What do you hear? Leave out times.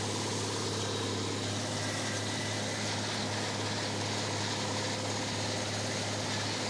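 Tractor engine running steadily while mowing hay with a disc mower, a constant low hum with no break.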